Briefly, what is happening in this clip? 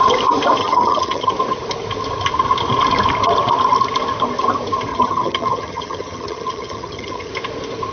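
Scuba diver breathing through a regulator underwater.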